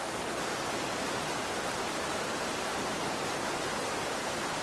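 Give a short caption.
Steady, even rushing noise of open-air ambience.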